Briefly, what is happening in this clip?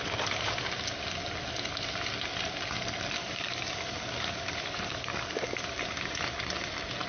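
Hot tomato-sauced bowtie pasta sizzling and crackling in a steel skillet, a steady stream of small pops, over a faint steady hum.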